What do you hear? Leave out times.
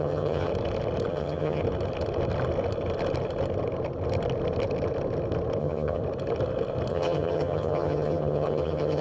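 Steady rumble of a bicycle on the move, heard from a bike-mounted camera.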